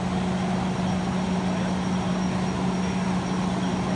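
Parked fire truck's engine running steadily, a constant even hum that holds one pitch.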